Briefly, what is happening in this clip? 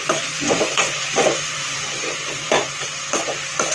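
Chopped onions sizzling in hot oil in a metal wok as they fry toward translucent, stirred with a perforated metal spoon that clicks and scrapes against the pan.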